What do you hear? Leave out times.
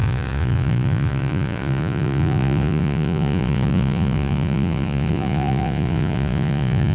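Komatsu HD785 rigid haul truck's V12 diesel engine running close by with a steady low hum.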